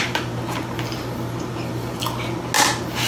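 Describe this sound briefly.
A few short clicks and scrapes of a utensil against a black plastic meal-prep bowl.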